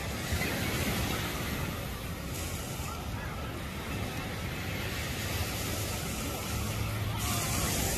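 Steady beach ambience: surf washing on the shore under a low rumble, with scattered chatter from beachgoers.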